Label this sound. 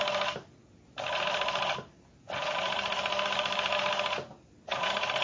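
sewing machine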